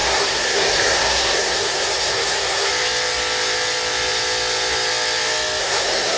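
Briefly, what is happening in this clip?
Electric dog grooming clippers fitted with a #10 blade, running with a steady hum while shaving a Shih-Tzu/Poodle's face, with a few faint ticks of the blade against the coat.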